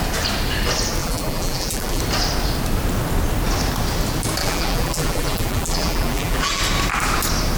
Buzludzha, Bulgaria, inside hall - Buzludzha, Bulgaria, large hall 1
Buzlduzha, "House of the Communist Party", is now a ruin with a lot of sounds. The roof is incomplete, water is dropping, but the acoustic of the hall is still audible by the distant echos